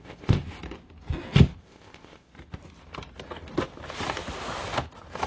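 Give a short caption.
Cardboard and plastic packaging of a trading-card collection box being opened: sharp knocks and crinkles as the box is handled.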